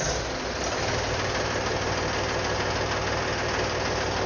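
Mahindra 265 DI tractor's three-cylinder diesel engine idling steadily, freshly started, heard close up from beside the bonnet.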